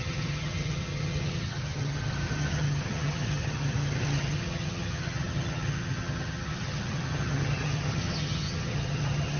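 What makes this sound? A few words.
demolition excavator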